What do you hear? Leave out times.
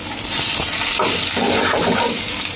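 Food frying in oil in a nonstick frying pan, sizzling, while a metal spatula stirs and scrapes against the pan again and again; the pan holds chillies and aromatics, and later brinjal slices with egg. The sizzle swells louder in places.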